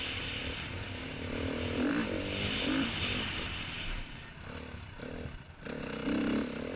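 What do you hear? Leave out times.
Enduro dirt bike engine revving up and dropping back again and again as the throttle is worked over a rough, rocky trail, with knocks and clatter from the bike over the ground.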